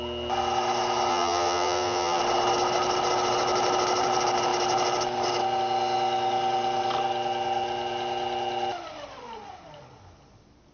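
Sherline mini lathe running with a steady motor whine while a cutting tool parts off a brass piece, a rough cutting noise over the whine. About nine seconds in the motor is switched off and the whine falls in pitch as the spindle spins down.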